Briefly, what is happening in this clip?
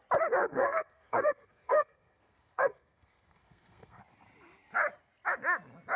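Dogs barking while playing rough.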